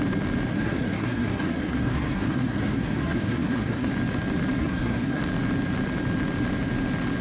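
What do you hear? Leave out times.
Boeing 767-300ER jet engines spooling up for takeoff, heard from inside the cabin.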